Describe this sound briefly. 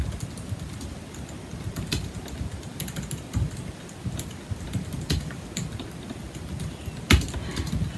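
Typing on a 2007 Apple aluminum keyboard with numeric keypad (A1243): its low-profile scissor-switch keys click in a steady, irregular stream, with now and then a louder stroke.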